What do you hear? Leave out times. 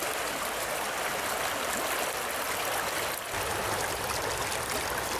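Rushing water of a shallow, rocky stream flowing over stones.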